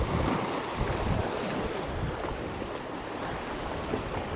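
Sea surf washing against rocks, a steady hiss with a brief louder wash about one and a half seconds in, with wind rumbling on the microphone that eases off.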